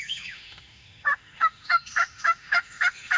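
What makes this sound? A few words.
turkey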